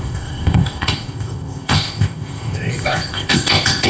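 A steel 5/8-inch hitch pin being pushed through a 2-inch trailer hitch receiver and the bike rack's shank to lock it down: scattered metal clicks and clinks, a sharper clink about two seconds in, and a quick run of rattling clicks near the end.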